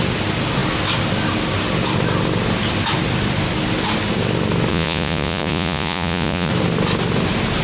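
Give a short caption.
Domestic cat purring steadily, a continuous low, rapidly pulsing rumble.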